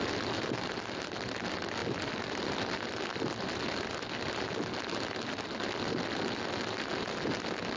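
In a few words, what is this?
rain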